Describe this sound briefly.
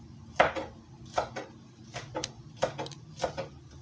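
Chef's knife chopping green onions on a wooden cutting board.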